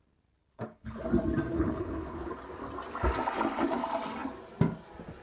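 Toilet flush water gushing out of a drain pipe and splashing onto the mulch in a worm-composting bin. It starts suddenly about half a second in, is loudest midway, and has a sharp knock about four and a half seconds in.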